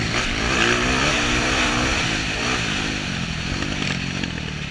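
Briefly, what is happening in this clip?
Motocross dirt bike engine revving hard, its pitch climbing and falling again and again through gear changes, with several short drops where the throttle is shut off for corners.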